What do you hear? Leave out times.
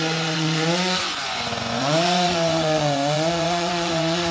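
Two-stroke chainsaw running at high revs while cutting through a large log. Its pitch dips and recovers several times as the chain loads up in the wood.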